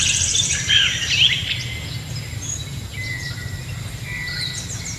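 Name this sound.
birds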